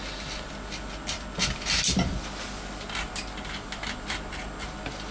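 A hand blade shaving the top edge of a leather sandal insole: short, light scraping strokes and small clicks, loudest about two seconds in.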